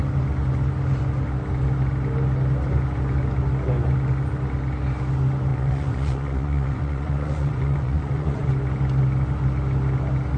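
A steady low motor hum with a few faint clicks about six and a half and seven and a half seconds in.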